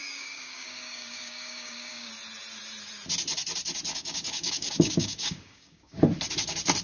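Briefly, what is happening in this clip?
Small rotary tool running with a steady whine that shifts in pitch as it loads, a small mounted abrasive wheel working the aluminium motor housing of an old straight grinder.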